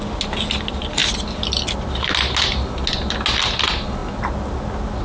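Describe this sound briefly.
Steel pizza-cutter wheel rolling and pressing through a chilled sheet of cookie dough on parchment paper.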